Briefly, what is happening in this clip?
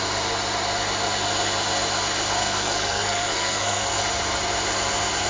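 Four-bucket milking machine's vacuum pump unit running, a steady, unchanging mechanical noise.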